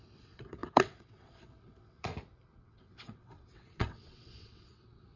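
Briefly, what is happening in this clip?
Plastic DVD cases clacking and tapping as they are handled and swapped. There are about seven sharp clicks spread out with gaps between them.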